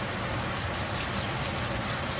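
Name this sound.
hands rubbing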